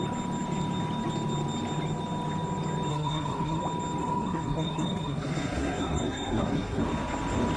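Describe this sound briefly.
The hydraulic swim platform of a Beneteau GT46 motor yacht lowering into the water, its hydraulic pump running with a steady hum and a constant high whine.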